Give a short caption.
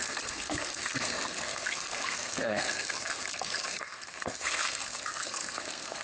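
Shallow runoff stream trickling while rocks are pried out of its bed with a metal tool, giving scattered sharp clicks and knocks of stone.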